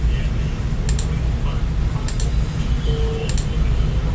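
Computer mouse clicks, each a quick press-and-release double tick, coming about once every 1.2 seconds as the button on an online list randomizer is clicked over and over to reshuffle a list. There is a steady low hum underneath.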